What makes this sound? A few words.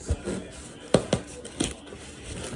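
box cutter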